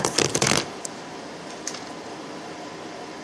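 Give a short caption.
Handling noise.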